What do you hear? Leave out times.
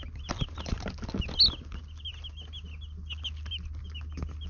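A brood of baby chicks peeping continuously: many short, high chirps overlapping without a break.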